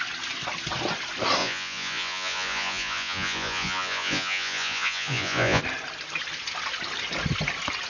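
Small waterfall splashing steadily over rocks, with a few sharp knocks.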